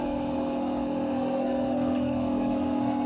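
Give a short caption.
A steady motor drone with a constant hum and a few steady higher tones, unchanging throughout.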